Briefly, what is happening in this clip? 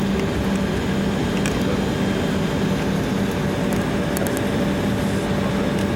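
Steady cabin noise inside an Embraer E190 rolling along the runway after landing: engine and airflow noise with a low, steady hum underneath.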